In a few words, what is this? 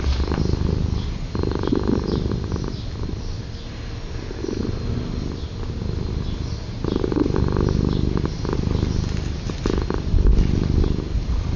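cat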